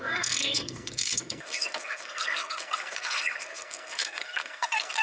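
Socket ratchet clicking and metal tools clinking on a crankshaft pulley bolt as it is worked loose, with a few short squeaks near the end. The sound changes abruptly about one and a half seconds in.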